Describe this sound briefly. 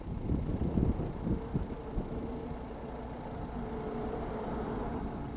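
Engine of the Asa Coast Railway dual-mode vehicle, a minibus that runs on both rail and road, running steadily at standstill during its rail-to-road mode change.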